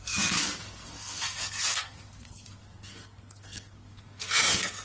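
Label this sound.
snow shovel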